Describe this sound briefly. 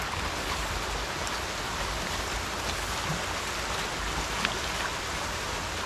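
Steady rush of a flowing river, an even wash of water noise with a low rumble beneath it.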